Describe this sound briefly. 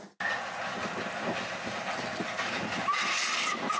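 Steam locomotive starting a train.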